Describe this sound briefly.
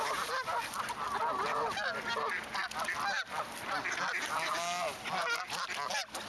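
A flock of Canada geese and mallards calling non-stop, a dense chorus of overlapping honks, as the birds crowd in to be hand-fed corn.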